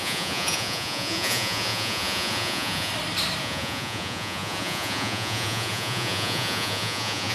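Steady low rumble and hiss of background noise, with a few light clicks of chopsticks and a spoon against a ceramic noodle bowl as the noodles are stirred.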